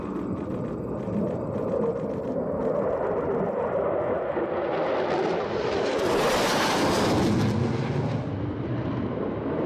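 F-16 Fighting Falcon jet flying a low show-of-force pass overhead: a broad jet rush that grows louder and is loudest about five and a half to seven and a half seconds in, then eases slightly.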